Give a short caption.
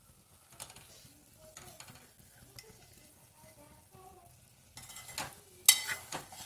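A metal ladle stirring quail pieces and onions frying in an aluminium pot, with faint sizzling.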